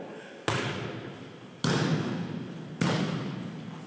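A volleyball being struck by players' hands and forearms during a rally, three sharp smacks about a second apart, each echoing and fading away in a large gymnasium.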